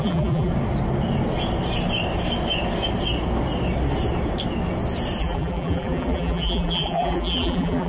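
A person chewing food, with a few sharp crunches a little past the middle, over a steady low hum. Two short runs of high bird-like chirps come in, one about one and a half seconds in and one near the end.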